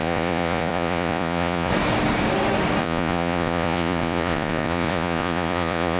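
Steady airport ramp noise: a constant rumble and hiss with a few faint steady whining tones, from running aircraft and ground equipment.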